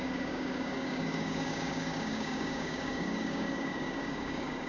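Truck engine idling steadily, an even hum with a steady high tone over it.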